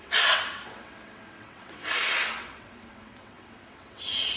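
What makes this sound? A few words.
breathing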